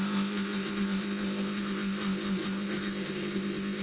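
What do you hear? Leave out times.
Quadcopter's electric motors and propellers droning steadily at one pitch as it descends on auto-land.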